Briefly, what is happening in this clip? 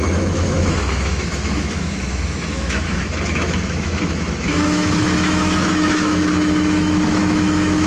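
Hino 500 dump truck's diesel engine running.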